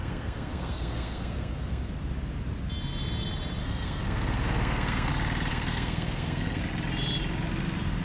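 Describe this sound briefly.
City road traffic: motorcycles and cars passing close by over a steady traffic rumble.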